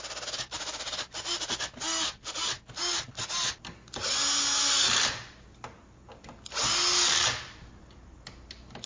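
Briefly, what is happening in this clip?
Cordless drill-driver turning screws at the front fan mount of a PC case. It starts with many quick trigger pulses.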